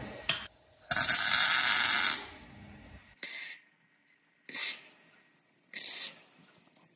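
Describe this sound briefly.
Abrasive cut-off saw (Maktec chop saw) cutting steel tube.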